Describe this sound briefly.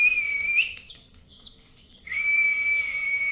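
Young chicks peeping faintly with short high cheeps throughout.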